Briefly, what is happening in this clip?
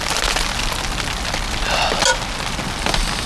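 A metal spoon clinking and scraping in a cast-iron Dutch oven of stew.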